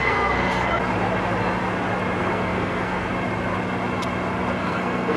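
Background chatter of voices over a steady low engine hum. A thin high tone stops about half a second in.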